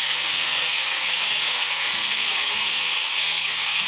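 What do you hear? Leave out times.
Corned beef brisket sizzling in a hot cast-iron Dutch oven over charcoal, its fat rendering with a steady, even hiss.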